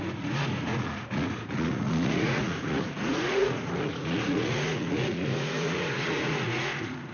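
Mega truck's engine revving hard, rising and falling in pitch again and again as the truck spins its tyres and throws dirt during a freestyle run.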